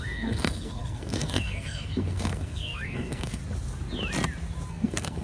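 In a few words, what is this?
oxen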